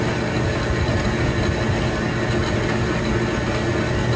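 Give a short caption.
Metal lathe running steadily while single-point threading a shaft.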